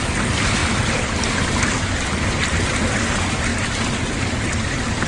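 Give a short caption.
Steady wash of water noise echoing in an indoor swimming pool hall, with light splashing from a sea kayak and its wooden Greenland paddle as the kayaker leans over and capsizes to practise a Greenland roll.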